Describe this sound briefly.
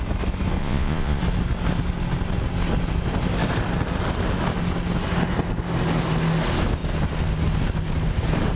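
KZ shifter kart's two-stroke engine heard onboard at race pace, its note climbing under acceleration and dropping on the shifts and under braking, over and over through the corners.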